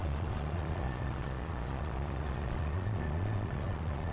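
Freight train of boxcars rolling across a stone arch railroad bridge: a steady low rumble, with a faint thin high tone joining about a second in.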